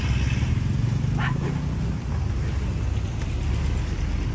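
Steady low traffic rumble of a busy street, heaviest for the first couple of seconds. One short, high yelp from a dog comes about one and a half seconds in.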